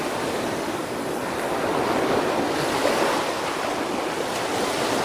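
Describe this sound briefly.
Small surf breaking on a sandy beach and washing up the shore.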